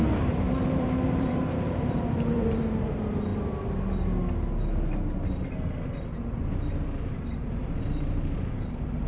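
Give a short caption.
Volvo B7TL double-decker bus heard from the upper deck while driving: the engine and drivetrain whine rises and falls as it accelerates through the gears and slows again.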